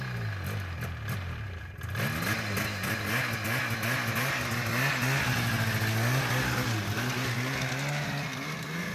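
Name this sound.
snowmobile engine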